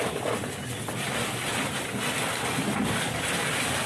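Goats feeding at a wooden trough: faint rustling of leafy feed and chewing, with a few small clicks and knocks.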